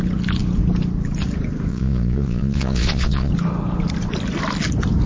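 Outrigger boat's engine running steadily with a low hum, under scattered small splashes and knocks as a hooked fish is brought up against the hull.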